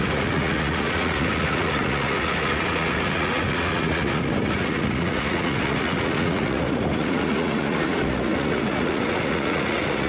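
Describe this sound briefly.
Long freight train of tank wagons passing through at speed: a loud, steady rumble of wheels on the rails.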